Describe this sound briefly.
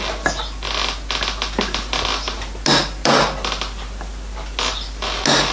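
Hand-held centre punch snapping into a copper plate: a few sharp clicks with fainter ticks and scraping between, centre-popping along a scribed line.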